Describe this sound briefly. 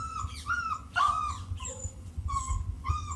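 A dog whimpering and yelping in short, high, downward-bending calls. A few calls come early.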